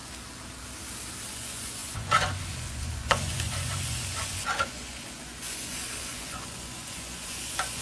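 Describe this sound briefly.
Lemon-herb chicken breasts sizzling steadily on a hot grill grate.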